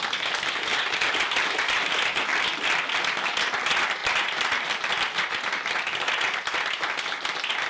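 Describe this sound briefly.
Audience applause.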